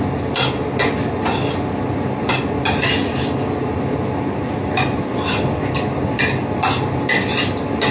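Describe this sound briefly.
Metal fork and spoon clicking and scraping against a ceramic plate while eating.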